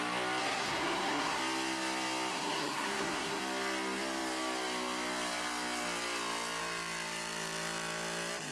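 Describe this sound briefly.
Pulling truck's engine at full throttle as a 1970s Ford F-series 4x4 drags a weight-transfer sled down a dirt track. The engine note shifts pitch several times during the pull.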